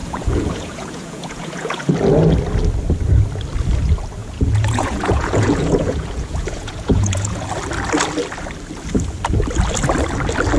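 Kayak paddle strokes: the blades dip and splash in the water about once a second, with wind rumbling on the microphone.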